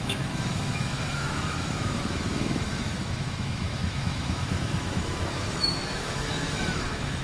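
Street traffic: a steady low rumble of vehicle engines, with a brief high squeak about five and a half seconds in.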